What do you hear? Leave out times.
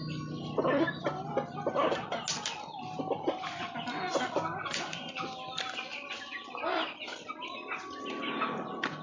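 Domestic chickens clucking, with scattered sharp clicks and rustles.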